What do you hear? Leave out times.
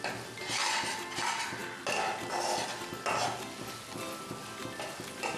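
A spatula scraping and stirring a thick masala frying in ghee in a pan on high flame.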